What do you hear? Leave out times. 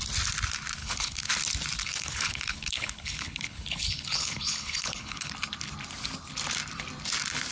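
Cats eating close up, crunching dry kibble and chewing in a run of irregular small crunches and clicks.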